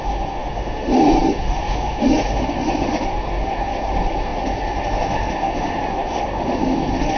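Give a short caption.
A motor vehicle's engine running steadily with a low rumble, with a few brief louder spells.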